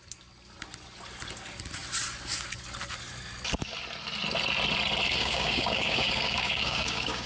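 Water from the pump-fed faucet trickling into a sink and draining through a PVC drain pipe, splashing into a plastic bucket below, louder from about four and a half seconds in. A low steady hum sits underneath, the water pump running, with a single click about four seconds in.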